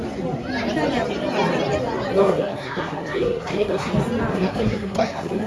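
Many people talking at once: the chatter of a crowd of party guests, several voices overlapping.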